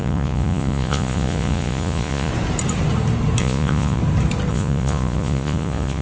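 Wooden pestle and spoon stirring and knocking in a clay mortar while mixing som tam, a few light knocks scattered through, over a steady low background rumble.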